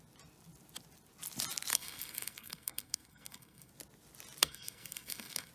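Small plastic parts of a car's steering-column combination switch being handled and worked by hand: scattered light clicks and scraping, with one sharper click a little before the end.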